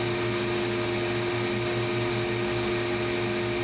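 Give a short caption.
A steady hum with hiss, unchanging throughout, with a few constant tones held within it.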